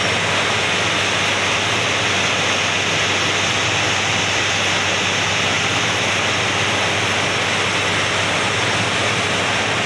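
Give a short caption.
Borewell drilling machine running: a loud, steady, rushing roar with a faint low hum underneath.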